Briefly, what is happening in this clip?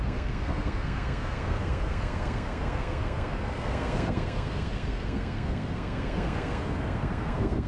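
Rough sea surging and breaking in a gale, with strong wind buffeting the microphone as a deep, continuous rumble.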